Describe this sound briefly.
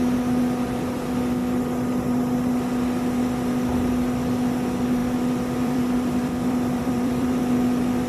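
CMS 5-axis CNC router running a program, a steady machine hum with one strong low tone and its overtones.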